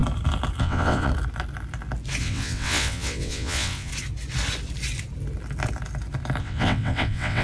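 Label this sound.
piping bag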